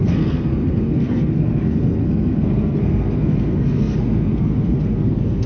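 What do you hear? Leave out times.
Steady engine and airflow noise heard inside the cabin of an Airbus A330-200 with Rolls-Royce Trent 700 engines, climbing after takeoff.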